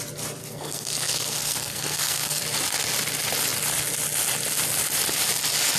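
Packing material being crinkled and rustled by hands unwrapping items in a cardboard box, a dense crackling that starts about half a second in and carries on.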